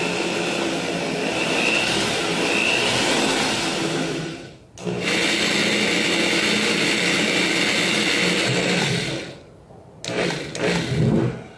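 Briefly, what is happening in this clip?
Small handheld electric drill running steadily, boring the roll-pin hole through a revolver's steel front sight and barrel rib.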